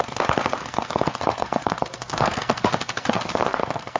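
Several paintball markers firing rapid strings of shots at once, the shots coming many times a second in an uneven, overlapping stream.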